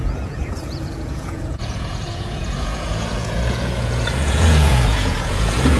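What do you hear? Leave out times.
Mahindra Thar's engine pulling the 4x4 up a rutted dirt climb, getting louder as it approaches.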